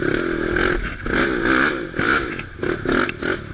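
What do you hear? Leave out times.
A Honda TRX450R sport quad's single-cylinder four-stroke engine, with a full DASA Racing exhaust, revving up and down again and again.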